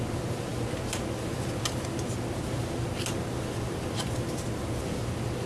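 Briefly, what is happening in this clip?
Game cards being laid one at a time onto a stack on a wooden tabletop.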